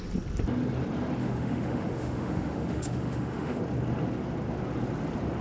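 Steady low motor hum with a faint pitched drone, and a brief light click about two and a half seconds in.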